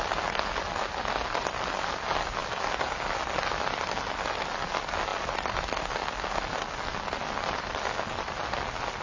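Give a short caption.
Steady rain falling, a dense, even patter of many small drops.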